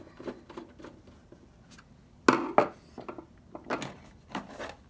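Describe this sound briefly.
Scattered clicks, knocks and scrapes of a PS4 console's plastic casing being handled and its glossy top cover put back into place, with screwdrivers set down on a tabletop.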